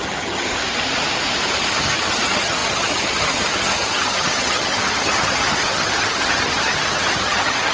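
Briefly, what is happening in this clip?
Juney Whank Falls, a small mountain waterfall, rushing steadily as it spills over rock.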